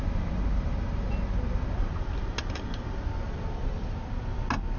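Steady low background rumble with a faint steady hum. A few light clicks come near the middle, and a sharper clink about four and a half seconds in, as a stack of plates is handled.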